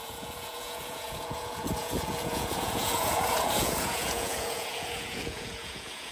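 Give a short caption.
Two Ford F-150 Lightning electric pickups roll slowly past one after the other on wet pavement. Each one swells up and fades away, with tyre hiss and a steady hum from the pickup's low-speed pedestrian warning sound.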